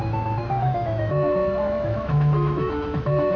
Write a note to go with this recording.
Grajace automaty rec. Rafał Kołacki